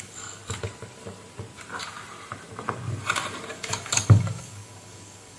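Handling noise as a car instrument-cluster circuit board is lifted, turned over and set down on a workbench: scattered light clicks and knocks, the loudest a thump a little over four seconds in.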